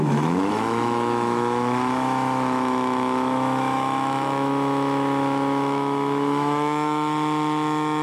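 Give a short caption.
Portable fire pump's petrol engine running hard while it pumps water through the hoses.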